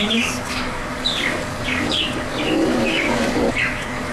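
Budgerigar chirping: a run of short falling chirps, two or three a second, over soft warbling chatter.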